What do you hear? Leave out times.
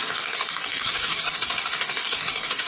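Light helicopter lifting off and flying away: rapid rotor chop with a turbine whine, fading steadily as it departs.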